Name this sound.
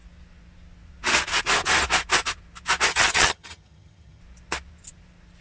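lego bricks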